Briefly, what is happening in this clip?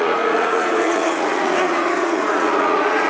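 Engines of several Lightning Sprint cars racing together at high revs, their overlapping pitches rising and falling as the cars accelerate and lift through the turn.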